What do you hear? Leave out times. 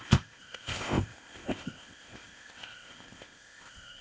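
Digging in earth with a shovel.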